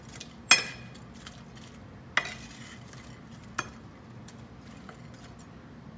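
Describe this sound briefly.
A few sharp clinks and knocks of utensils on a ceramic plate.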